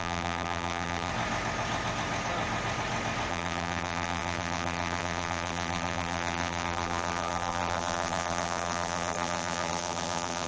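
Scania V8 diesel engine with a mechanical injection pump idling steadily, freshly started after an engine rework with oil pressure up.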